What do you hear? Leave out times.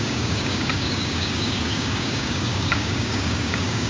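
Steady outdoor hiss with bursts of high, quick twittering bird calls coming and going several times, and a few faint clicks scattered through.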